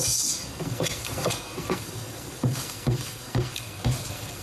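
A metal utensil knocking and scraping against a steel frying pan while an omelet is pressed and shaped: a string of sharp taps, about two a second.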